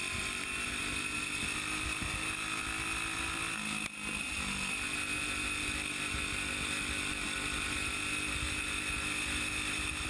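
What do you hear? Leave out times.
Single-cylinder Briggs & Stratton flathead kart engine running at racing speed.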